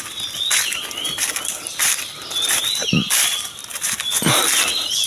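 Footsteps on a woodland path with birds calling: short curving high notes repeated about once a second. Two brief low calls come in the middle, the second the loudest.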